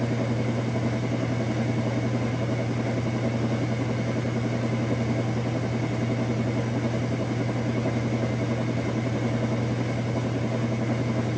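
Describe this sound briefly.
KitchenAid Superba top-load washing machine spinning a full load.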